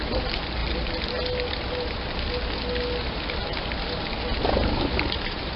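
A pigeon cooing in the background, a run of soft low notes in the first half and a fuller call near the end, over a steady hiss with scattered faint ticks.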